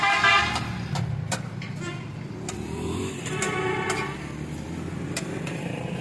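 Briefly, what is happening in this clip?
Street traffic rumbling steadily.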